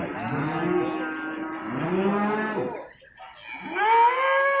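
Young water buffalo calling in three calls, each rising and then falling in pitch. The last call, starting near the end, is the longest and loudest.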